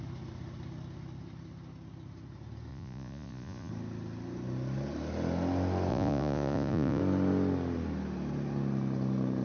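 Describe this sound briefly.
Jaguar D-Type's high-compression straight-six engine, running through its side exhaust.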